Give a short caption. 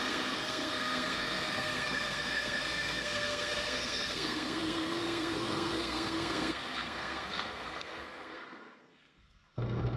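Bench drill press running and boring into a wooden block.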